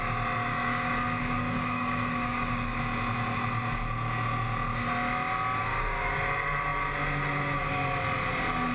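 Triumph Tiger 955i's three-cylinder engine running under way, heard from a camera mounted on the bike. The engine note holds steady, then dips through a bend in the second half and climbs again near the end.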